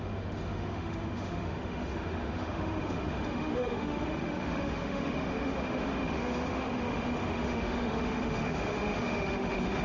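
Moscow Metro train approaching the platform: a steady rumble that grows gradually louder, with a thin, steady high whine coming in about four seconds in and strengthening.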